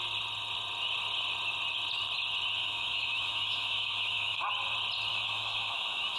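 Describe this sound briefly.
A steady, high-pitched chorus of frogs calling in the background, dense and unbroken.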